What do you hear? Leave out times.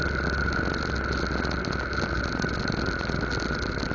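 Yamaha Lagenda 115Z underbone motorcycle's small four-stroke single running steadily while riding slowly past jammed traffic, its engine note blended with steady road noise.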